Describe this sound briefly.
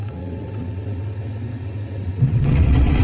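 Bambu Lab H2S 3D printer running its filament-load cycle.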